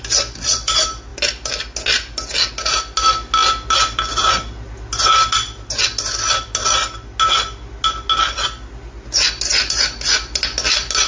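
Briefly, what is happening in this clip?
A metal spoon tapping and scraping rapidly against a clay mortar and a stainless steel bowl, with a ringing note, as the pounded garlic, pepper and coriander-root paste is scraped out into the bowl.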